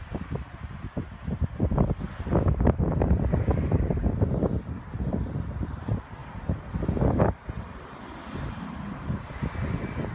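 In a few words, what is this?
wind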